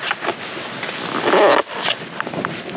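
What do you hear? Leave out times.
Camera microphone handling noise as the camera is turned round.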